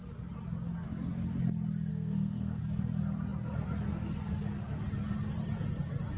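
A large engine running with a low, steady drone that grows louder about half a second in and then holds.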